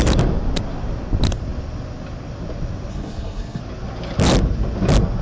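MJE JP6 rear-loading garbage compactor running its packing cycle: the hydraulic packer blade sweeps down through the hopper over the steady running of the truck's engine and hydraulics. Several loud crunches and cracks as the bottles and rubbish are crushed, the loudest two near the end.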